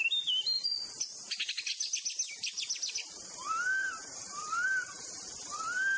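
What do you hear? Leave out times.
White-rumped shama (murai batu) singing: a long run of varied whistled phrases.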